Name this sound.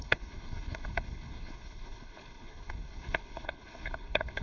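wind noise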